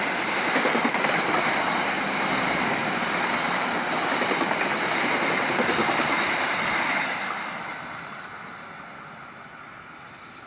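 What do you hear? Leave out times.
Diesel-locomotive-hauled passenger train passing through the station without stopping.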